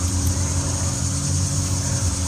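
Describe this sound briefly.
Outdoor ambience: a steady low mechanical drone with a continuous high insect buzz over it.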